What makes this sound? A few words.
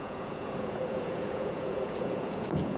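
bowl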